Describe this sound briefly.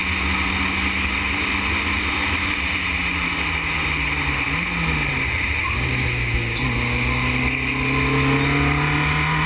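Formule Renault single-seater's engine at racing speed, heard onboard: its pitch climbs steadily under acceleration and drops suddenly at several gear changes, with loud wind and road noise over it.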